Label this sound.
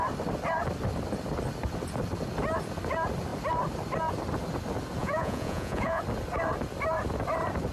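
dog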